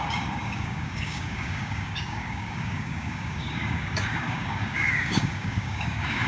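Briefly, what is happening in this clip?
Crows cawing and other birds calling, over a steady low rumble of wind on the microphone.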